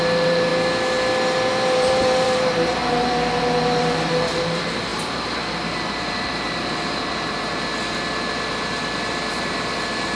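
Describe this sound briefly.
Large crane's engine and hydraulic hoist running steadily while lifting a heavy load.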